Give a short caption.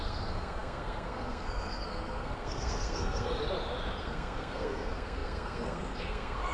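Small birds chirping over a quiet low background rumble.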